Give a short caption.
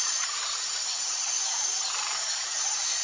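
Outdoor nature ambience: birds calling with short chirps and a few trills, over a steady, high, evenly pulsing insect chirr.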